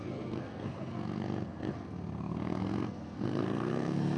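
Sport motorcycle engine revving and changing pitch as the rider pulls the front wheel up into a wheelie. The engine gets clearly louder about three and a half seconds in, as the throttle is opened.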